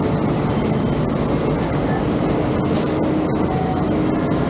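Steady road and traffic noise heard from a moving bicycle in the rain: an even roar with no breaks, and a brief hiss about two and a half seconds in.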